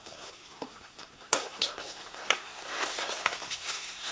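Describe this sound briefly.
Hands handling a nylon laptop backpack: the fabric rustling and crinkling while zips, straps and fasteners are worked, with sharp clicks scattered throughout and a few longer rasps.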